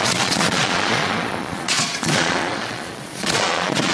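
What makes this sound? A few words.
fireworks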